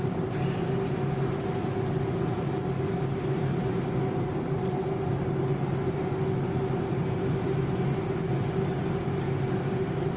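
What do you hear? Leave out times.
Airbus A330-300's Rolls-Royce Trent 700 engines at ground idle, heard from inside the cabin as a steady low drone with a few held tones. The power stays level throughout, with no spool-up for takeoff yet.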